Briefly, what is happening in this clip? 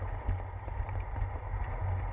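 Wind and road vibration on a handlebar-mounted GoPro Hero 4 while a bicycle rides along a wet concrete path: a loud, steady low rumble with scattered faint clicks.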